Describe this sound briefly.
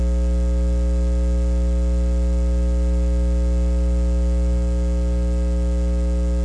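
Steady electrical mains hum: a low, unchanging buzz with a row of higher overtones over faint hiss.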